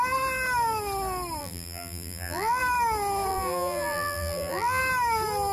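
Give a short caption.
Two tabby cats caterwauling at each other in a territorial standoff.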